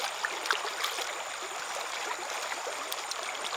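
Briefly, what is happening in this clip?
Shallow stream running over rocks: a steady rush of water, with scattered sharp clicks and small splashes from hands working in and beside the water.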